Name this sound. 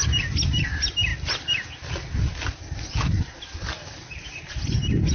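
bird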